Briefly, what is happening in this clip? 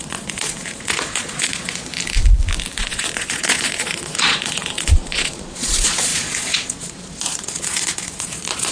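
Plastic piping bag crinkling and rustling in irregular short crackles as whipped cream is squeezed out through its metal tip.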